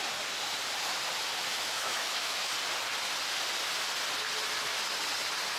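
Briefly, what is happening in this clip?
Man-made waterfall: a steady, even rush of falling water.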